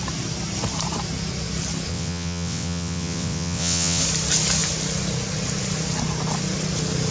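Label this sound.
engine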